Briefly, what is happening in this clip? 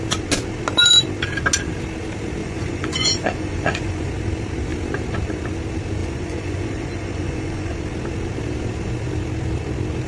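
Rapid light hammer taps on a steel rod set in a tube clamped in a bench vise, driving it down to cut grooves inside the tube.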